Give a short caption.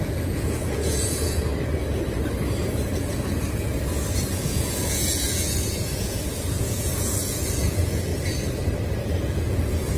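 Mixed freight cars of a manifest train rolling past at close range: a steady rumble and clatter of steel wheels on rail.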